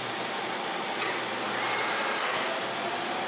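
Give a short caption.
DMG Mori Seiki DMU 50 five-axis machining center running with a steady hiss and hum as its axes travel to the home position.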